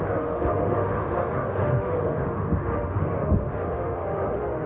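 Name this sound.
airplane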